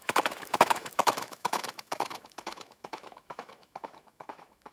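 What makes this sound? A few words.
footsteps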